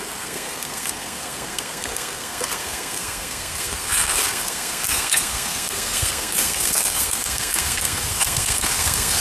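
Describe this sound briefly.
Irregular rustling and crackling, with clusters of sharp clicks, over a steady background hiss.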